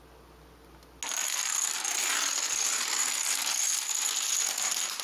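A long chain of dominoes toppling in quick succession on a hardwood floor, a dense rapid clatter of tiles knocking into each other that starts suddenly about a second in and runs for about four seconds.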